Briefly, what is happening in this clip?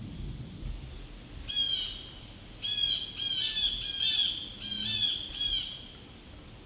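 A steady high-pitched insect drone runs throughout.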